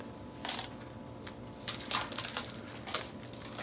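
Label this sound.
handling noise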